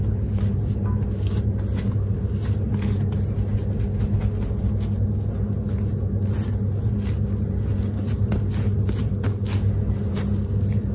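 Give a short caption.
Oiled hands stretching and folding a soft, sticky bread dough: faint irregular small clicks and wet smacks as the dough is lifted and pulled, over a steady low hum.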